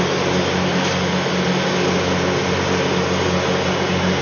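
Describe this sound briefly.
Steady hum and fan-like hiss of refrigeration machinery, with a few low tones, and a couple of faint light clicks.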